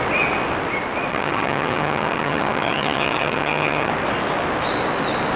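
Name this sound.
camera trap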